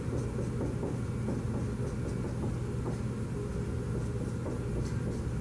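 Steady low room hum, with faint scratches of a dry-erase marker writing on a whiteboard.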